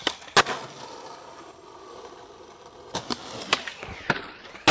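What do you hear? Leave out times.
Skateboard.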